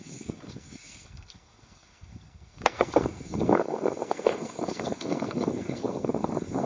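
Mountain bike rolling down rough dirt singletrack, its chain and frame rattling and the rear hub ratcheting while it coasts. About two and a half seconds in, a few sharp knocks start a much louder, rougher stretch of rattling as it crosses roots and rocks.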